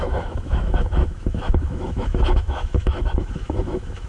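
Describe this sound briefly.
Heavy rumble and buffeting on an action camera's microphone, with scattered knocks and crackles from the camera being handled outdoors by the river.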